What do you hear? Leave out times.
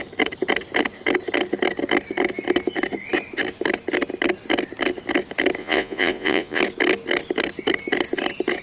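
Victorinox Huntsman Swiss Army knife's bottle-opener hook scraping out the hollow of a wooden spoon bowl.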